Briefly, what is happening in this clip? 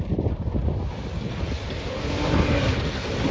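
Hyundai SUV driven hard off-road, its engine revving up and down with the tyres and body rumbling over rough ground.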